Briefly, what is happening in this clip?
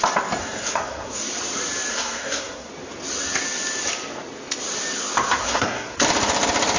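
Knocks and clicks of tools being handled at a steel bench vise.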